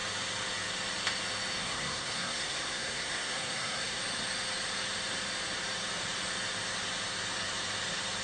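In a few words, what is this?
background noise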